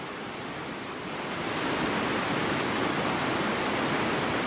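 River rapids: fast water rushing and churning over rocks, a steady rushing noise that grows louder about one and a half seconds in.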